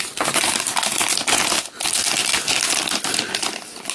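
Thin clear plastic parts baggie crinkling as it is picked up and handled: a dense run of crackles, with a brief pause about two seconds in.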